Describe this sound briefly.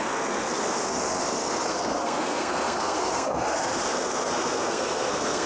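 A waterfall rushes steadily into its pool.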